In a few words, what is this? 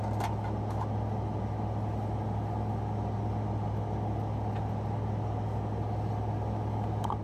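truck engine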